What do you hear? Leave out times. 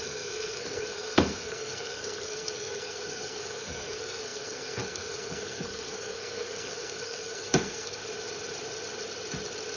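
Food cooking in a pot on the stove: a steady sizzling hiss with a steady hum under it and a few faint knocks.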